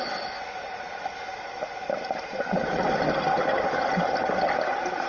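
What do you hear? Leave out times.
Scuba diver breathing through a regulator underwater.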